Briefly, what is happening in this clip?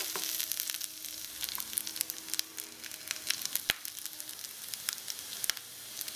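Pork and kimchi sizzling in a miniature aluminium wok, stirred with a tiny wooden spatula that clicks and scrapes against the metal.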